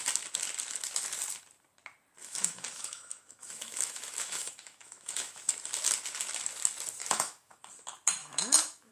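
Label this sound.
plastic bag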